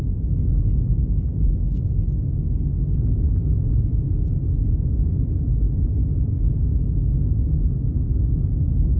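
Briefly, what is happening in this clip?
Steady low rumble of a car driving on a paved road, heard from inside the cabin: engine and tyre noise at an even cruising speed.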